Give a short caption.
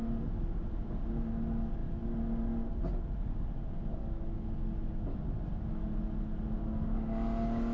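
2015 BMW F80 M3's twin-turbo inline-six running through a straight-piped exhaust (M Performance exhaust with secondary cat delete), its revs holding, dipping and rising as it is driven through the bends.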